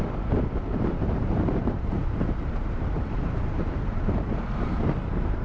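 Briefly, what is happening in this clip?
Steady wind rumble on the microphone while riding a Dominar 400 motorcycle, with engine and road noise underneath.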